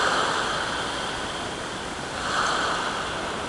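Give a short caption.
Sea waves breaking and washing at the shoreline.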